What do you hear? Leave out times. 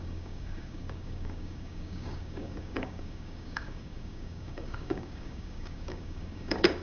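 Scattered clicks and knocks of plastic toys on a baby's activity saucer being grabbed and moved.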